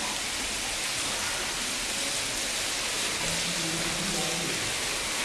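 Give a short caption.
Steady, even hiss with no clear source.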